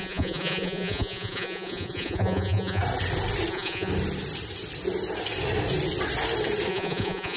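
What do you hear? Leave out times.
Water running steadily.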